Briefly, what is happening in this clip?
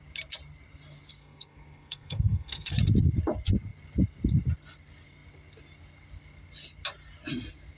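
Steel hand tools, a wrench and a screwdriver, clinking and tapping on the rocker arms and adjusting screws of a Cummins NT855 diesel engine while its tappets are being set. The sound is scattered sharp metallic clicks.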